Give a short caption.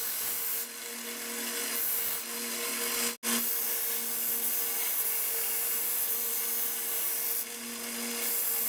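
Small bench belt sander running with a steady motor hum, its belt grinding the galvanized coating off a steel pipe down to bare steel.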